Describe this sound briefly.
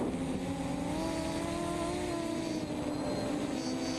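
Brushless motors and propellers of a scratch-built F330 quadcopter whining, heard through the onboard camera, with wind rushing over the microphone.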